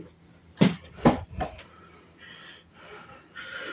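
Stifled laughter: a few short breathy bursts of held-in laughing, with breathing between them.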